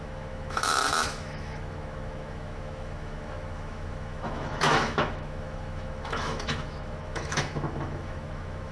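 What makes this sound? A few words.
MIG welder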